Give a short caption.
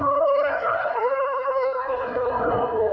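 A performer's voice holding one long, high vocal note.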